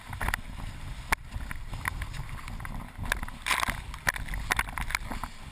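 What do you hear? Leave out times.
120-litre Firemove windsurf board planing fast over choppy water.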